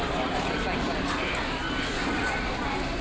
Taipei Main Station, Taiwan - soundwalk
walking out of the MRT station platform, Then to the railway counter
Binaural recordings, ( Proposal to turn up the volume )
Sony PCM D50+ Soundman OKM II
Zhongzheng District, Breeze Taipie Station, 台北車站(東三), 24 July, 15:24